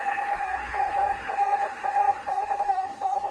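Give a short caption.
Receiver static from an Icom HF amateur radio transceiver.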